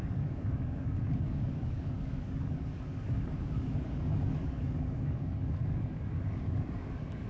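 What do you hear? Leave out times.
Car driving: a steady low rumble of engine and road noise with a constant hum running under it.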